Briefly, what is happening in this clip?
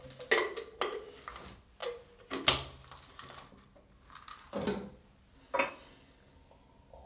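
Bathroom mirror cabinet being opened and the medicine bottles, jars and boxes on its glass shelves handled: irregular light clinks, taps and knocks with short rustles in between.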